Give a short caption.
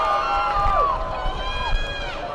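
Audience cheering for a graduate.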